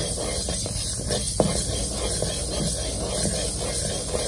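Mustard and fenugreek seeds dry-roasting in a metal kadai while a wooden spatula stirs them. Sparse, irregular clicks of mustard seeds popping mix with the scrape of seeds over the pan. The popping shows the mustard is roasted enough.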